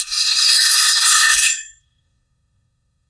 Sound effects > Objects / House appliances
custom katana or spear slide scrape sounds 11302025
sounds of katana or spear scrape sounds: short; long; and longer variation. This sound was from a metal trowel sliding on hard floor in my family garage.
knight, war, weapon, martialarts, scrape, duel, battle, katana, sword, blade, attack, weapons, metal, spear, melee, medieval, fighting, combat, karate, slide, shing, knife, trowel, swords, fight, unsheathe, kung-fu